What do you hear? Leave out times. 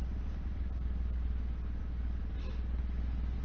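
Steady low hum of background noise.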